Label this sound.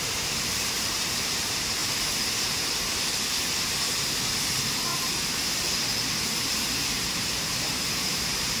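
rain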